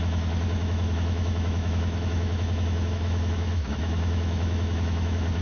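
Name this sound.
car engine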